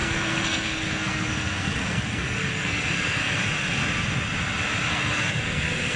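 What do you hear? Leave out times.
Honda CBR600RR's inline-four engine running at speed under a steady, loud rush of wind, its pitch rising and falling with the throttle.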